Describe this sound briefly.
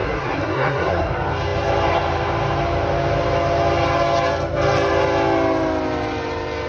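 Diesel freight locomotive's horn sounding one long multi-tone blast over the engine's low rumble.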